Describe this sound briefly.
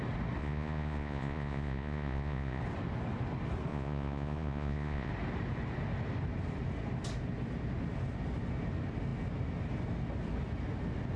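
Steady running noise of a 500 series Shinkansen heard from inside the car: a continuous deep rumble and rush.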